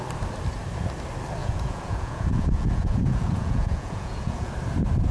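Mare and foal walking on a sand arena, their hooves making soft, irregular low thuds that come thickest in two spells, around the middle and near the end.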